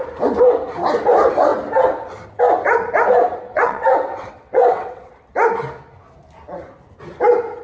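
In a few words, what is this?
dog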